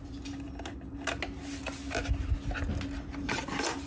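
Small clicks and taps of plastic being handled: a small screw being undone with a screwdriver and the snap-on plastic cover of a Nest Heat Link being opened, with the sharpest click a bit before the end. A faint steady hum runs underneath.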